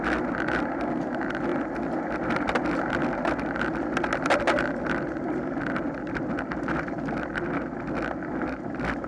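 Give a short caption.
Riding noise from a road bike in a pack of cyclists: a steady rush of wind on the microphone with tyre hum on the asphalt, and a few sharp knocks from bumps in the road.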